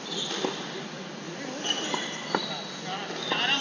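Players' voices calling out across an open-air cricket court, with a few sharp knocks of the ball in play. The loudest knock comes nearly two and a half seconds in.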